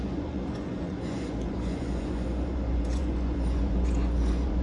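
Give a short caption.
A man chewing a mouthful of breakfast taco, with soft wet mouth clicks and breathing through the nose.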